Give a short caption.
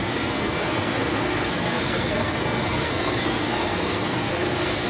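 Manual milling machine running under cut, its cutter milling sprocket teeth into metal blanks held on a dividing head: a steady machining drone with a high tone that wavers slowly up and down.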